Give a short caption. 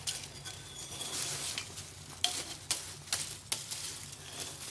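Coal forge crackling with scrapes of steel in the coals.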